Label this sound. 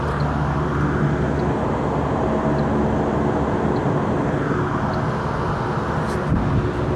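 machinery hum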